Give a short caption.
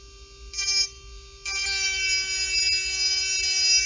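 Pen-style micromotor rotary tool carving and smoothing a small wooden lure body.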